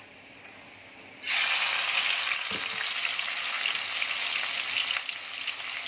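Thinly sliced onions tipped into a pot of hot oil about one and a half seconds in, setting off a loud, steady sizzle as they begin deep-frying into crisp fried onions (birista).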